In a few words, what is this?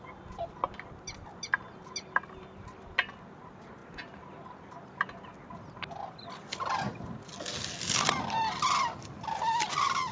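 chicken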